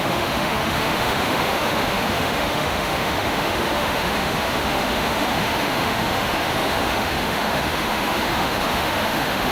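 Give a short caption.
Loud, steady rush of whitewater rapids on a fast mountain river.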